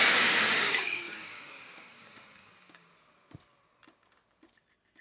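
Festool Domino joiner and its dust extractor running, then winding down to a stop over about the first two seconds after a brief test start that shows the extractor will run again. After that, only a few faint clicks and rustles of earmuffs and safety glasses being put on.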